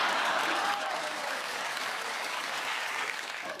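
Studio audience applauding and laughing, loudest at the start and gradually dying down.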